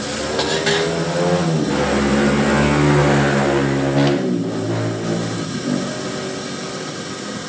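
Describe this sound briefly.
Stir-frying in a steel wok over a gas burner: a steady burner roar and sizzle, with a metal wok ladle now and then knocking and scraping against the wok.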